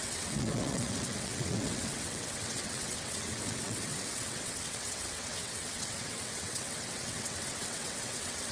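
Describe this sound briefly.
Heavy rain falling steadily.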